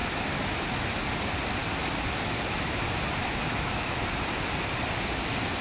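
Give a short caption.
Waterfall cascades, water rushing over stepped rock terraces. It is a loud, steady rush with no breaks and no distinct events.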